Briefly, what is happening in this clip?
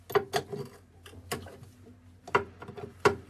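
Metal hand tool clicking and knocking against the screws in the drum hub of a top-loading pulsator washing machine as they are undone: a string of irregular metallic clicks.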